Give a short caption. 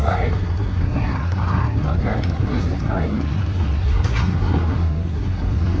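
Long-tail boat engine running steadily under way, a loud low drone driving the boat along the canal.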